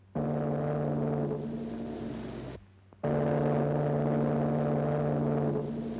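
Ocean liner's steam whistle blowing two long, deep blasts with a short break between them, the second longer and fading near the end.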